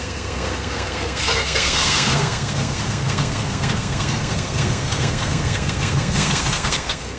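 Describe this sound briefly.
Chevy 350 small-block V8 being cranked over by the starter without firing, the cold-start attempt after the truck has sat for months.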